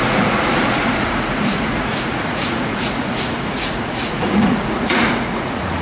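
Domestic cat watching out of a window and giving a short, sharp chirp about five seconds in, after a run of faint high clicks at about two or three a second.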